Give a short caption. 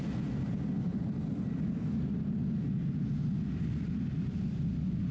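Boeing 737-800 freighter's CFM56-7B turbofan engines, a loud steady jet rumble as the aircraft rolls away down the runway.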